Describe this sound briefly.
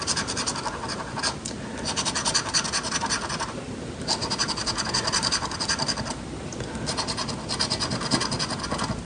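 Coin scratching the coating off a scratch-off lottery ticket.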